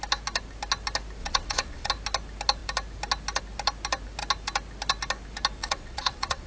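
Tape recorder running: faint, uneven mechanical clicking about four or five times a second over a steady low hum.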